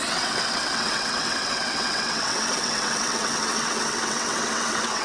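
Philips HR2505 Multichopper's electric motor switching on and running with a steady whine as its ChopDrop blade chops tomatoes. Its pitch falls briefly near the end as it spins down, then picks up again.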